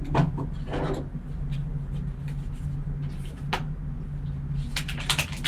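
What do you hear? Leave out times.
Foil wrapper of a sealed trading-card pack crinkling and tearing as it is handled and opened by hand, in irregular bursts, with a steady low hum underneath.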